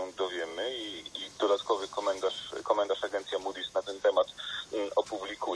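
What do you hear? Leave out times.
A person talking without pause, with a faint steady high-pitched whine underneath.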